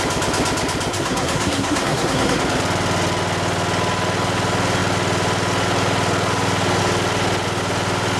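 Riding lawn mower engine running just after catching from a hard start. About two and a half seconds in, its rapid pulsing settles into a steadier hum.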